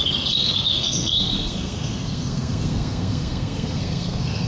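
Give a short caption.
Shallow river running fast over gravel, a steady hiss of water.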